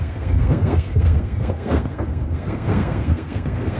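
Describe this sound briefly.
Wind buffeting a microphone as a steady low rumble.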